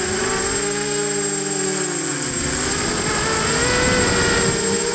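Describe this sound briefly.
Electric motors and propellers of an FPV hexacopter, heard from its own onboard camera: a steady whine whose pitch rises and falls continually as the throttle changes.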